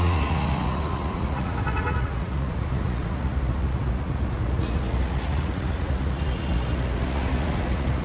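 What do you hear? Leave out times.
City road traffic: cars driving through an intersection over a steady low rumble.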